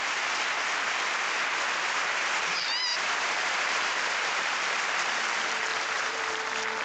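Steady rushing noise like applause, with a short wavering high-pitched cry about two and a half seconds in. A steady held note begins about five and a half seconds in.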